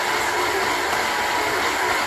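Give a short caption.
Electric stand mixer running steadily, its flat beater creaming softened butter with brown and white sugar in a stainless steel bowl.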